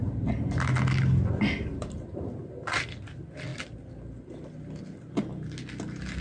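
Fried puri being torn apart by hand over a steel plate: a handful of short, crisp tearing and crackling sounds.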